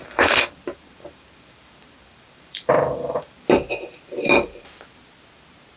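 Ice cubes clinking and rattling against the inside of a glass jar as fingers fish in it. Two sharp, louder clinks of hard things knocking on a ceramic plate come about three and a half and four and a half seconds in.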